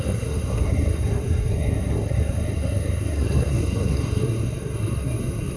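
A motorbike ride: a steady low rumble of wind rushing over the microphone and the bike's engine running.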